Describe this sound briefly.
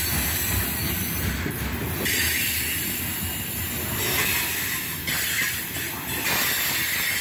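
Loaded steel coal gondolas rolling past close by: a continuous heavy rumble of wheels on rail, with clacking and some high flange squeal from the wheels on the curve.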